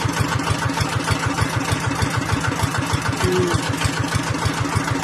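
Small engine driving an irrigation water pump, running steadily with a fast, even beat.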